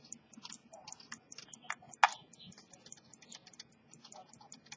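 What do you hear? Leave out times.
Late-18th-century Swiss silver pocket watch ticking, its movement giving a fast, steady run of light ticks. A few louder single clicks stand out here and there.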